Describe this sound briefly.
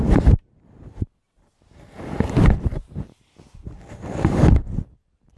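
A domestic cat rubbing her chin and face against the camera's built-in microphone.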